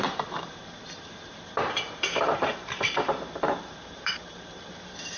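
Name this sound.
glass jar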